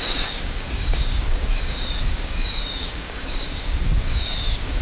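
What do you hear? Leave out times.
Wind rumbling on the microphone.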